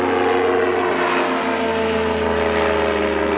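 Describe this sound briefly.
Engine and propeller of a Polaris motorised hang-glider trike in flight, a steady drone whose pitch slowly rises and falls as it passes the listener.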